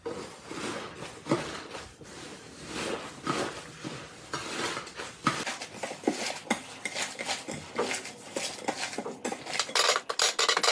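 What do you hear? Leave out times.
Hands squeezing and kneading slime, making dense crackling, clicking pops.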